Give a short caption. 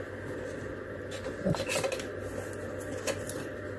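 Tissue paper crinkling and rustling as it is pulled out of a small paper-covered card box, with scattered clicks and taps of card and paper being handled.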